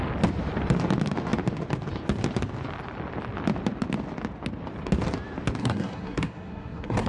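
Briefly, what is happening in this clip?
Fireworks display: a dense, rapid barrage of aerial shell bursts and crackling.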